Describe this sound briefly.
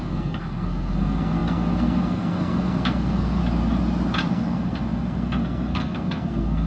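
JCB 3DX backhoe loader's diesel engine running under load and revving up and down several times as it works.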